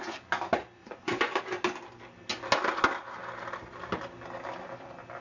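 Irregular sharp knocks, clicks and scuffs, about a dozen over the few seconds, with a rustling stretch in the middle.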